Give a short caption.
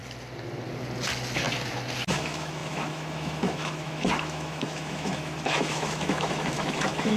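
A wooden spoon stirring thick bread-pudding batter in a mixing bowl, with irregular soft knocks and scrapes of the spoon against the bowl, over a steady low hum.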